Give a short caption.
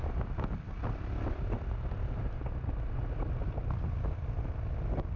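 Peugeot Metropolis three-wheeled scooter's single-cylinder engine running under way, with wind rushing over the helmet-mounted action camera's microphone. The engine note rises and falls a few times as the scooter speeds up and slows.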